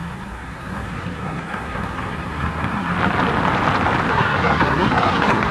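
Car driving slowly up on a wet, slushy road: tyre hiss that grows steadily louder as it draws near, over a steady low hum.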